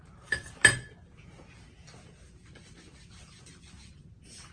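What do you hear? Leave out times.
Close-up eating sounds.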